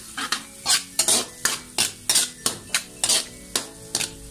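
A metal ladle scraping and stirring against a metal wok, with quick repeated strokes at about three a second. The wok holds chili, garlic and onion sautéing in butter and oil.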